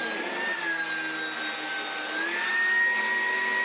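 Oreck XL upright vacuum cleaner running just after being switched on, with a steady high motor whine whose pitch steps up a little about two and a half seconds in.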